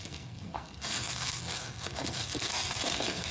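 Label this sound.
bubble wrap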